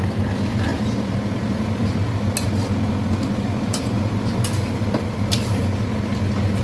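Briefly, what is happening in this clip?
Steady low mechanical hum, with a metal spoon clinking and scraping against a large metal kadai now and then as the food in it is stirred.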